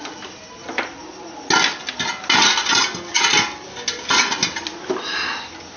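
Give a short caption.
Metal cooking pot clanking and scraping as it is handled and set down on a charcoal stove: a couple of single knocks.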